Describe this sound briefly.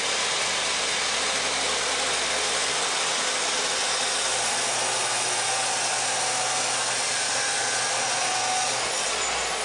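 DeWalt abrasive chop saw running and cutting through a half-inch aluminum rod, a loud steady grinding whir.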